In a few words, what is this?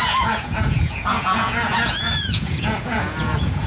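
goose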